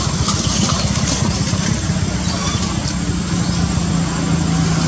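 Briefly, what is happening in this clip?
Steady low rumble of a motor vehicle engine.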